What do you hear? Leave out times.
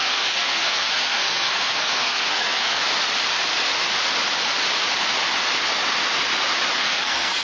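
Waterfall cascading over rock ledges: a steady rushing of falling water.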